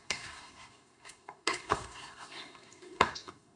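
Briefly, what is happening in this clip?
Wooden spoon stirring and turning raw turkey pieces in a cooking pot, with irregular knocks and scrapes of the spoon against the pot.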